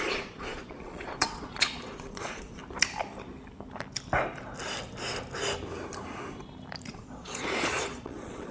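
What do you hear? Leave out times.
Close-miked chewing of pork and rice, with many small wet clicks and a few sharper mouth sounds.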